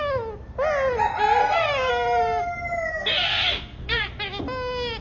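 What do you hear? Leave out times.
Rubber chicken squeak toy squealing over and over as a husky bites and chews it, in quick rising-and-falling squeals.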